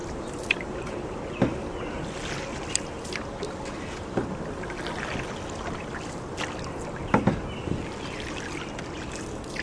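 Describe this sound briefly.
Canoe being paddled: paddle strokes in the water with scattered light knocks over a steady background noise.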